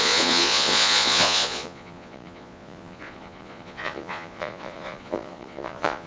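Powerful hobby servos inside a robotised Baby Born doll whirring as they swing its limbs, cutting off suddenly about one and a half seconds in. Faint scattered clicks follow while the doll holds still.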